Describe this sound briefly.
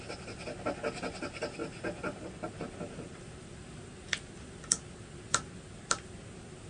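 A flat metal tool scraping the coating off a paper scratch-off lottery ticket in quick, short strokes. It comes in three spells.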